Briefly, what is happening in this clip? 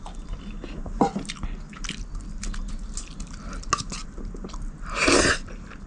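A person eating: chewing and crunching, with many small sharp clicks and a few louder noisy bursts.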